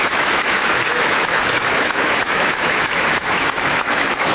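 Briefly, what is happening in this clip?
Large crowd applauding, a dense, steady mass of clapping.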